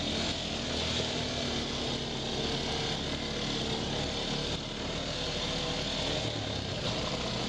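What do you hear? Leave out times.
ATV engine, a four-stroke single, running at a fairly steady trail speed under a continuous hiss of wind and tyre noise.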